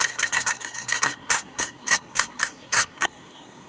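A rapid run of sharp clicks, about nine a second, that slows to about four a second after a second and a half and stops abruptly near the end.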